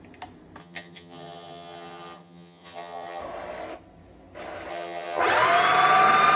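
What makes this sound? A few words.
vacuum cleaner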